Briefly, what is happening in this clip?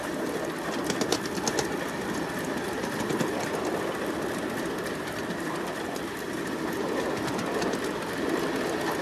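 Ride-on live-steam model of a BR 24 locomotive running along its track, a steady rolling and working noise.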